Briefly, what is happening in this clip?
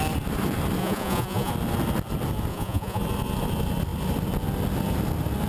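Husqvarna TE125 two-stroke dirt bike engine being ridden hard off-road, its pitch repeatedly climbing under acceleration and dropping back through the gears.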